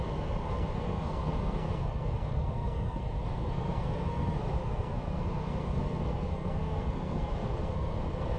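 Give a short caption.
Motorcycle riding at a steady pace: the engine runs evenly under a heavy rush of wind on the bike-mounted camera's microphone, with a faint steady whine.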